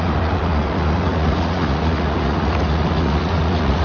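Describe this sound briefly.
Caterpillar 160M motor grader's diesel engine running steadily as the grader pushes gravel with its blade. The sound grows gradually louder as the machine comes closer.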